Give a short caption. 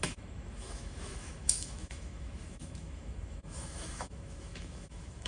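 Snap-off utility knife drawn through leather along a steel ruler on a cutting mat: repeated short scraping cuts, with a few sharp clicks over a steady low hum.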